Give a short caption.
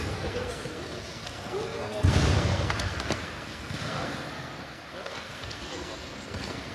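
Heavy thuds of wrestlers' bodies hitting the training mats, about seven in all, each a sudden slam that echoes round a large hall. Voices murmur throughout.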